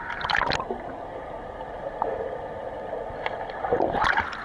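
Swimming-pool water splashing and sloshing close to the microphone, with a steady bubbling hiss. Two loud splashes stand out, about half a second in and a little after four seconds in.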